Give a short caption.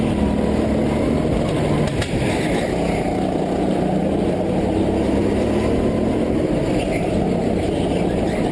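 Go-kart engine running under way, heard from on board the kart.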